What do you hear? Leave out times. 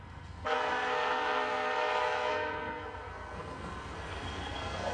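Horn of VIA Rail P42DC locomotive 916 sounding the grade-crossing signal, a steady multi-note chord.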